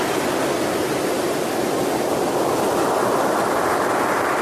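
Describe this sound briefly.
Ocean surf breaking on the shore.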